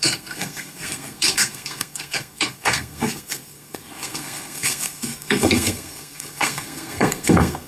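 Wrench working the mounting bolts of a homemade lathe's headstock to loosen them: a scattering of short metallic clicks and light knocks, loudest near the end.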